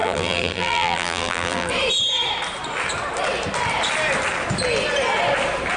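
A basketball being dribbled on a hardwood gym floor, its bounces echoing in a large gymnasium over steady crowd chatter.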